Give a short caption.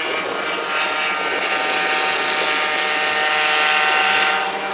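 Several Easykart 50 karts' small two-stroke engines buzzing as they race around the track, their overlapping pitches rising and falling with throttle and speed.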